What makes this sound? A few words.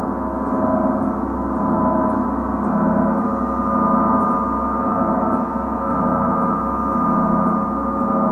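gong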